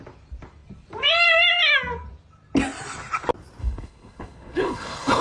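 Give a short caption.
Tabby kitten meowing.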